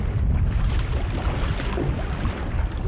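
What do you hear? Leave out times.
Wind buffeting the microphone over choppy water slapping and splashing against a kayak's hull.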